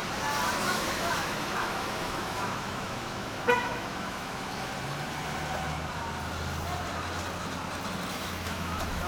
Outside the convenience store, Traffic Sound
Sony PCM D50+ Soundman OKM II